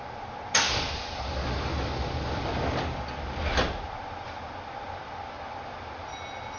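Passenger doors of a Kintetsu 1010 series train closing: a sudden loud start about a second in, a low rumble as the doors slide, and a sharp bang as they shut about four seconds in, over the steady hum of the car.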